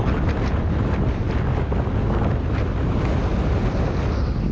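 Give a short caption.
Heavy wind buffeting on a head-mounted camera's microphone while riding a scooter at speed, loud and steady, mixed with the scooter's road and engine noise.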